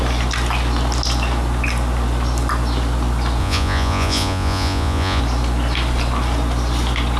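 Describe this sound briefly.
A person crunching and chewing mouthfuls of Krave cereal close to the microphone, with scattered sharp crunches and clicks.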